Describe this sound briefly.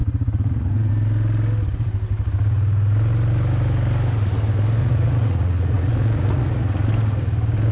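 Off-road vehicle's engine running as it drives a trail, its pitch rising and falling repeatedly with the throttle.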